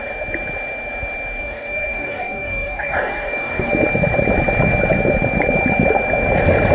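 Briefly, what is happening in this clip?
Scuba regulator breathing heard underwater.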